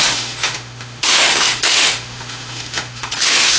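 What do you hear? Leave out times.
Wesco leather boots stomping and grinding on a broken 1980s word processor: irregular heavy impacts with plastic crunching and metal parts clattering and clinking on concrete, coming in quick runs.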